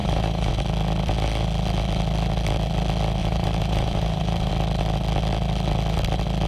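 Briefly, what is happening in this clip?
Small outrigger boat's engine running steadily at speed, with water spray hissing off the hull.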